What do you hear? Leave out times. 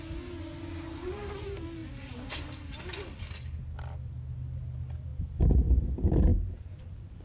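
Nighthawk Pro racing quadcopter's brushless motors running with a steady high whine and a lower hum whose pitch wavers up and down as the throttle changes.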